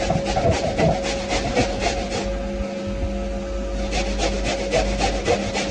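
Genesis Clean Master vacuum, in wet-cleaning mode, running with a steady motor hum while its upholstery nozzle is worked over a fabric couch cushion, giving a fast, rhythmic rasping that stops briefly about two and a half seconds in.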